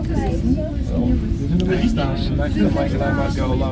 Kochel am See, Deutschland - Talfahrt mit der Herzogstand Seilbahn - in the cable car
Kurz vor Sonnenuntergang. In der Kabine dicht gedrängt Menschen aus verschiedenen Ländern. Fahrtgeräusch, Stimmengewirr, Jackenrascheln, gemeinsames Stöhnen beim Überqueren der Seilbahnstütze. Warten und Öffnen der Türen. Verabschieden. Ausgang
Descent with the Herzogstand cable car shortly before sunset. In the gondola crowded people from different countries. Riding noise, babble of voices, rustling jackets, moaning together when crossing the cable car support. Waiting and opening the doors. Goodbye. Exit.
Germany